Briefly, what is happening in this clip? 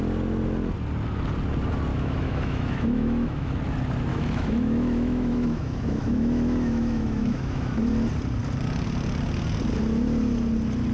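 Quad bike (ATV) engine running under the rider, its pitch rising and falling again and again as the throttle is opened and eased over a rough dirt trail, with a constant low wind rumble on the microphone.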